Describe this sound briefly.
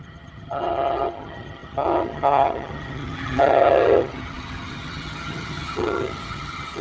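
Brightline passenger train's Siemens Charger locomotive sounding its chime horn in a series of six blasts: two short ones in quick succession.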